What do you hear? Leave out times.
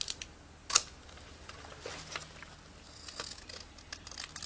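Scissors snipping and paper rustling as strips of paper are cut, in short scattered snips.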